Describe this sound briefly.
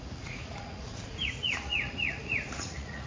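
A bird calling.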